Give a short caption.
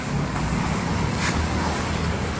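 Steady low rumble of outdoor background noise, with a few brief clicks.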